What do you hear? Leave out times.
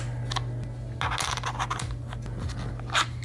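Flat plastic puzzle pieces clicking and tapping as they are set into a small plastic tray and pushed against each other.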